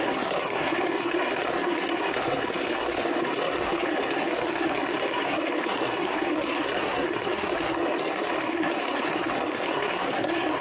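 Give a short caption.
Movie film projector running: a steady mechanical whir with a fast, even ticking from its film-advance mechanism.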